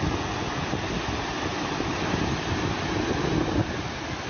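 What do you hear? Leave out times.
Water pouring over a low weir, a steady rushing noise, with wind buffeting the microphone.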